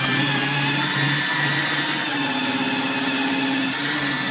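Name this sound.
robot vacuum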